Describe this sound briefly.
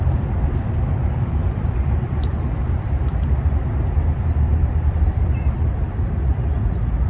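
Steady high-pitched chorus of insects droning in the trees, over a low steady rumble, with a few faint bird chirps.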